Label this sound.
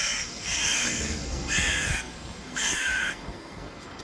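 crow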